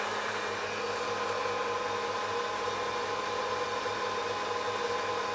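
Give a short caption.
Ankarsrum stand mixer running steadily at medium speed, creaming butter, oil and sugar: a steady motor hum with a whirr from the beating.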